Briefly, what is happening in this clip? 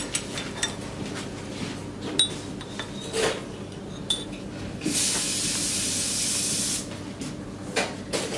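Café crockery sounds: scattered clinks of cups, saucers and a spoon.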